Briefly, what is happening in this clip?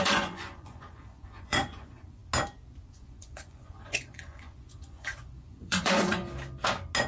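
Eggs tapped against the rim of a ceramic bowl and cracked open.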